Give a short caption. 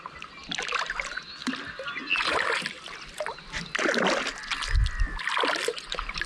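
Kayak paddle strokes on calm water.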